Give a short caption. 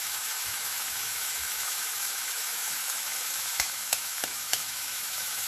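Eggs frying in oil in a ceramic-coated frying pan, a steady sizzle.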